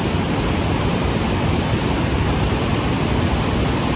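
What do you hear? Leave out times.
Rushing water from Inukai Falls and the swollen, rocky river below it: a loud, steady, even noise that shifts slightly in character a couple of times.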